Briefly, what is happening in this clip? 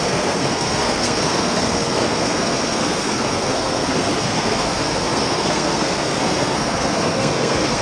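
Steady rushing wind noise over the microphone of a rider's camera on a moving motorcycle.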